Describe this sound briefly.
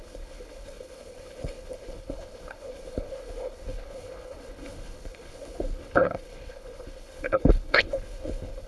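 Muffled underwater sound picked up by a submerged camera.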